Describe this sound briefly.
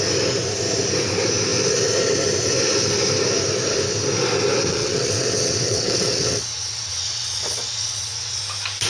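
Handheld gas blowtorch on a GoSystem canister: a few clicks.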